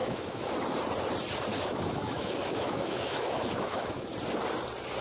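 Spray and water rushing along the hull of a motorboat under way, a loud noisy hiss that rises and falls in surges, with wind buffeting the microphone.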